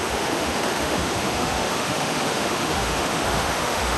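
Floodwater rushing steadily, an even, unbroken rush with a little low rumble about three seconds in.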